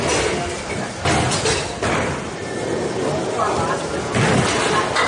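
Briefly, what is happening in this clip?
Bowling alley din: background voices and several sudden thuds and crashes, balls and pins striking on nearby lanes.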